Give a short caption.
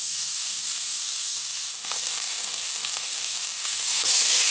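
Fish steaks frying in hot oil in a steel wok.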